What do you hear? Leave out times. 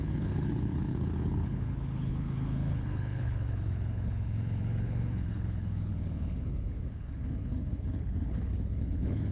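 Harley-Davidson Road King's Milwaukee-Eight 107 V-twin engine running under way, its pitch rising and falling several times as the bike accelerates through the gears and eases off.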